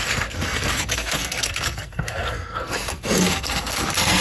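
Close-up eating sounds from a fast-food cheeseburger: crackly handling noise with many small clicks, then a louder bite near the end.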